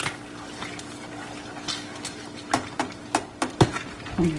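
Metal ladle stirring and clinking against a stainless steel saucepan of boiling tomato-chili sauce, with sharp irregular scrapes and knocks. Underneath is a steady sizzle of fish frying in oil in a pan.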